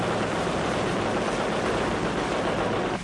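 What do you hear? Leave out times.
Boat engine running steadily under a rush of water and wind noise, as a river patrol boat moves at speed.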